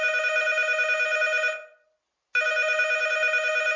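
Telephone ringing twice, each ring a trilling tone about two seconds long with a short pause between.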